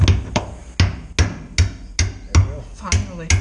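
Hammer tapping a bolt through a front leaf-spring eye, about eight sharp metal taps at an even pace of roughly two and a half a second.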